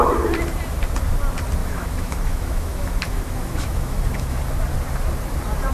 Russland, Stalingrad Mamaew Kurgan 2
Volgograd Oblast, Russia